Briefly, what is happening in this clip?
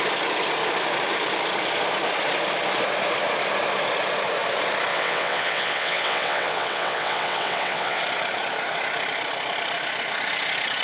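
Diesel-electric locomotive CC 203 running as it hauls a passenger train past, with the rumble of the carriages following behind.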